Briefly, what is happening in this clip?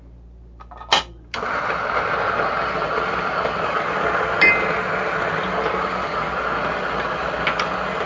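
Niche Zero conical burr coffee grinder grinding an 18 g dose of espresso beans: after a couple of clicks.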